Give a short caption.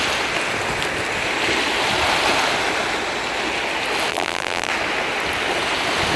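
Small lake waves lapping and washing steadily onto a pebble shore.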